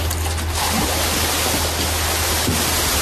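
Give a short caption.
Concrete being pumped through a boom hose into a block wall form: a steady rushing noise.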